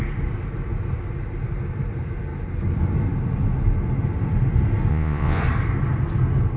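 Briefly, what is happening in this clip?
Car driving, heard from inside the cabin: a steady low rumble of engine and tyre noise on the road.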